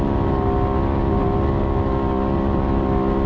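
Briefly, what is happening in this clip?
Turbocharged side-by-side UTV engine under hard throttle on loose dirt.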